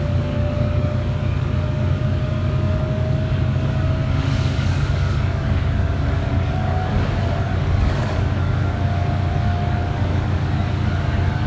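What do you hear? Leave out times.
Interior running noise of a 415 series electric multiple unit, heard inside the passenger carriage: a steady heavy low rumble, with a thin whine from the traction motors and gearing that rises slowly in pitch as the train gathers speed.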